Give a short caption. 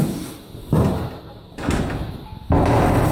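A horse knocking against its wooden stall door: about six sharp knocks, irregularly spaced, each ringing out briefly in the stable.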